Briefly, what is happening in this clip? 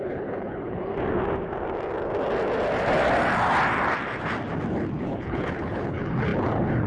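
An F-15 Eagle fighter jet taking off on afterburner.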